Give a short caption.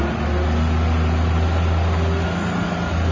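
Caterpillar 330C L excavator's six-cylinder diesel engine running at a steady idle, a deep even drone.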